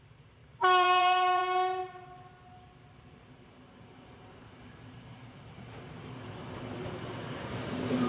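A DR class 112 diesel-hydraulic locomotive sounds one loud horn blast, a little over a second long, about half a second in. Its engine and the train's wheels then grow steadily louder as it draws near and passes close by.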